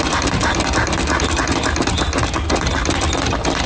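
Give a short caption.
Vintage treadle sewing machine stitching steadily, giving a rapid, even run of clicks from the needle mechanism as a hoop is moved under the needle for free-motion stitching.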